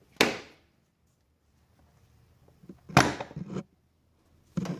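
Airbox housing clips on a 2003 Kia Sorento being unclipped by hand: three sharp snaps, one right at the start, one about three seconds in with a short rattle after it, and one near the end.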